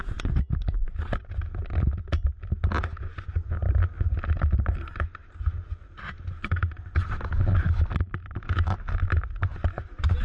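Camera handling noise: the camera's microphone rubbed and knocked by hands and clothing as it is moved and positioned, a run of irregular knocks and scrapes over a low rumble.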